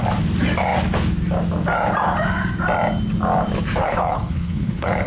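A sackful of captured balloon frogs croaking in a low, steady drone, with short rustly bursts about twice a second as the woven sack is opened and handled.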